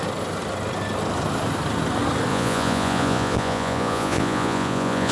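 Street traffic noise with a vehicle's engine running close by, as a steady rumble. Two sharp clicks about a second apart land past the middle.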